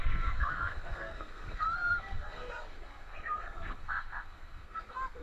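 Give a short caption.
Several people laughing and calling out excitedly on a boat ride.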